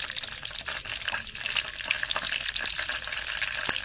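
Whole spice seeds (cumin, nigella, fenugreek and mustard seeds) frying in hot oil: a steady sizzle with many small crackling pops as the seeds splutter, the tempering stage of cooking.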